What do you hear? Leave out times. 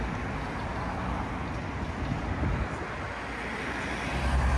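City street traffic.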